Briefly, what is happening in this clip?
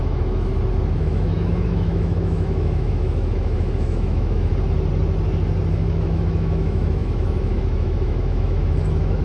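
Inside an Orion hybrid-electric city bus under way: a steady low rumble of drivetrain and road.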